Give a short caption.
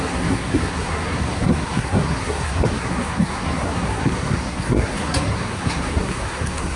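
Steady rushing of water falling into the 9/11 Memorial reflecting pool, with wind buffeting the microphone.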